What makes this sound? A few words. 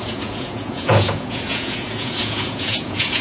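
thump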